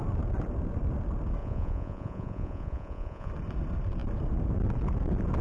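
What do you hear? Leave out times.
Wind buffeting the microphone.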